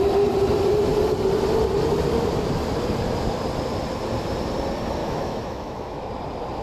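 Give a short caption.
Subway electric train pulling away from an underground platform: after a steady low hum while it stands, its traction motors whine in several tones that rise in pitch as it gathers speed, over wheel and rail noise.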